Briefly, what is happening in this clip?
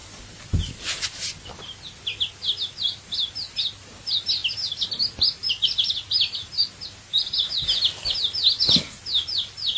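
Day-old chicks peeping: many short, high peeps in quick runs with brief pauses.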